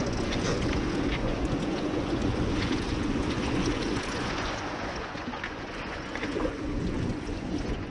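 Fast river current rushing and splashing right at the microphone as water washes over a wading angler, with a hooked coho salmon thrashing at the surface close by. A few short sharp ticks stand out from the steady wash.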